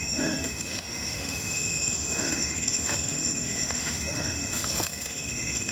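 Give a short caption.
Night insects such as crickets trilling steadily at several high pitches at once, one with a fast pulsing beat, with a few brief scuffs over it.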